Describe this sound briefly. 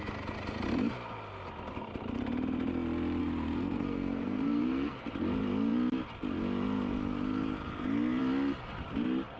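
Off-road motorcycle engine revving up and down as it rides a trail, the pitch rising and dropping again and again with gear changes and throttle, over a steady rumble and hiss.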